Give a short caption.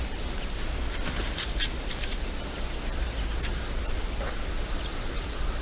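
Steady low rumble of outdoor background noise on a camera trap's microphone, with a few faint clicks and brief high chirps scattered through it.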